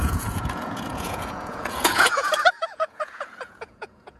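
Stunt scooter wheels rolling on asphalt, then a crash about two seconds in as the rider falls and the scooter clatters away, with a short vocal cry from the rider. A few scattered light clicks follow.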